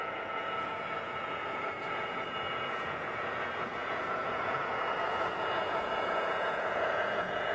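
DCC sound-fitted model Class 66 diesel locomotive passing close, its onboard speaker playing the recorded engine sound of a Class 66, with the model wagons rolling along the track behind it. The sound is steady and grows a little louder midway.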